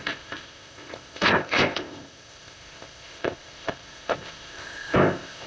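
Wooden interior door being opened and handled: sharp latch clicks and a few knocks, loudest about one and a half seconds in, then scattered single light clicks.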